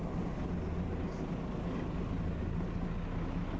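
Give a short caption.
Heavy diesel engine running steadily, its note shifting a couple of times.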